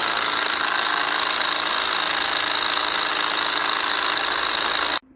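Cordless impact wrench hammering steadily as it drives a C-clamp screw against a seized piston wrist pin to press it out. The rattling cuts off suddenly about four and a half seconds in.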